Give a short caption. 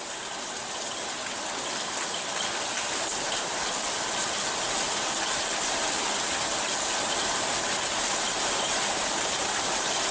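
Steady rain falling on leafy vegetation: a dense, even hiss with the odd sharper drop, slowly growing louder.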